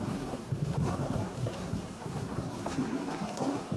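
Footsteps and light knocks on a wooden stage floor, with shuffling and faint murmuring, as performers move into place.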